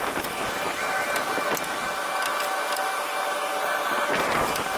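Steady machine whine carrying a few held tones, with scattered sharp clicks and rattles of plastic wire-harness plugs being worked off an HVAC control board.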